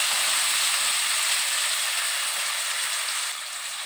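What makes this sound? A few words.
frying meat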